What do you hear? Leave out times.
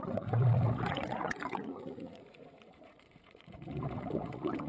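Scuba diver breathing through a regulator underwater.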